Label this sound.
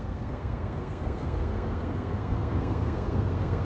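traffic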